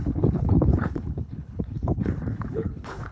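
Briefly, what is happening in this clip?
Footsteps crunching on dry dirt and gravel, with rough wind buffeting on the microphone.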